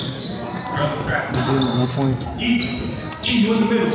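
Basketball shoes squeaking on a hardwood gym floor: many short, high squeaks, some gliding in pitch, overlapping one another, with voices echoing in the gym behind them.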